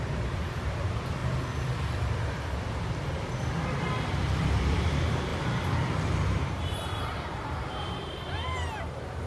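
Newborn kittens mewing while nursing: a short, high, rising-then-falling mew at the very start and another about eight and a half seconds in, over a steady low rumble.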